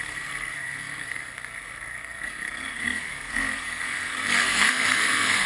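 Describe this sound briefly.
Vehicle engine accelerating hard several times.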